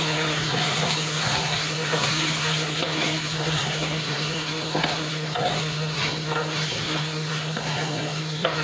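A spatula stirring and scraping cauliflower in thick tomato sauce around a non-stick kadhai, in short irregular strokes over a steady sizzle. A steady low hum runs underneath.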